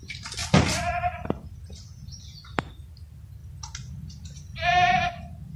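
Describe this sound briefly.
Two quavering bleats from livestock.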